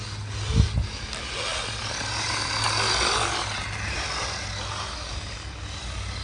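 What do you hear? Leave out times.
3D-printed RC snowmobile driven by a 3380kv 2958 brushless motor on a 2S LiPo, its motor and track drive whirring in repeated surges as the throttle is opened and eased off. There are a few sharp knocks along the way.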